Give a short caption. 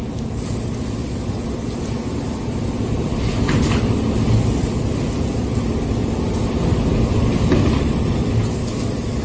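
Heavy-duty 45" x 65" platen die cutting and creasing machine with air clutch and brake running steadily.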